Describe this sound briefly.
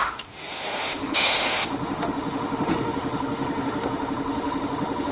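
Pressurised spray hissing in loud bursts while cleaning a bare diesel engine block deck.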